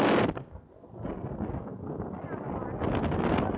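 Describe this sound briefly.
Wind buffeting the microphone on a moving motorbike, a loud rough rush that surges and eases in gusts.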